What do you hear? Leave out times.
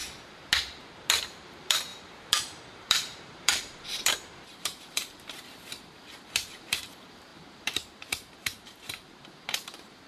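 Machete blade striking bamboo over and over.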